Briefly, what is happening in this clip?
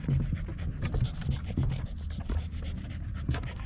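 A Pembroke Welsh corgi panting fast and steadily as it trots at heel.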